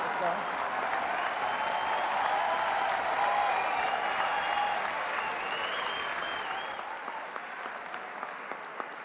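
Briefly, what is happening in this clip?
A large banquet audience laughing and applauding.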